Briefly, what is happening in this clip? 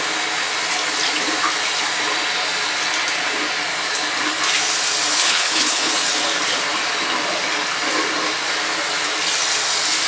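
Bathroom sink faucet running, with water splashing onto a wet kitten's fur and hands. It gets louder in two stretches.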